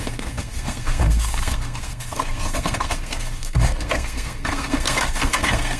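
Cardboard toy box being opened and its inner sleeve and clear plastic tray slid out: scraping, rustling and crinkling of card and plastic, with two dull thumps.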